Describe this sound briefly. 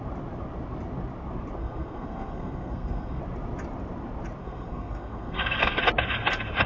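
Steady low rumble of idling diesel locomotives.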